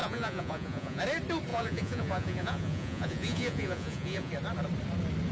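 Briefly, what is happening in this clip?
A man speaking Tamil into a cluster of press microphones, with a steady low hum underneath.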